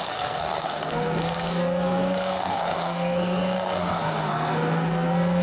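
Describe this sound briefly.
Walking excavator's diesel engine running under load while its hydraulic mulching head grinds down a standing tree trunk.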